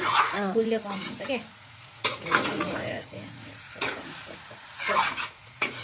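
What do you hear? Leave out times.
A metal spatula stirs and scrapes strips of raw green mango in a nonstick kadai, with repeated knocks of the spatula against the pan and sizzling oil. The scrapes sometimes have a squeaky, wavering pitch.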